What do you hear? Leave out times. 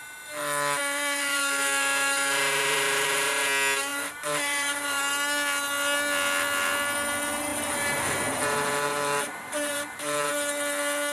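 Small electric rotary engraving tool whining steadily as its pointed bit cuts into stone, the pitch shifting a few times and the whine dropping out briefly now and then.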